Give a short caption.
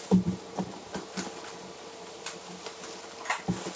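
Plastic wrapping, packing tape and cardboard rustling, crinkling and tearing in irregular crackles as a taped parcel is opened by hand.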